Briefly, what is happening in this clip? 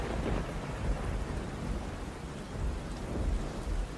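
Thunder and steady rain.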